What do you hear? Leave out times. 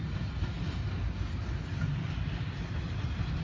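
A freight train of empty double-stack intermodal well cars rolling past, giving a steady rumble of wheels on rail.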